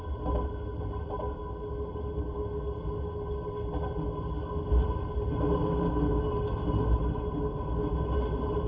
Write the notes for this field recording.
departure, train sounds recorded with contact mic